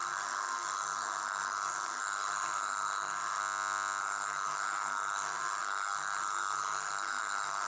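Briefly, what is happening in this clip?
Steady buzzing tone with many even overtones, unchanging throughout, carried by an FM broadcast on 93.7 MHz received on a phone's FM radio. It is the station's sound fault.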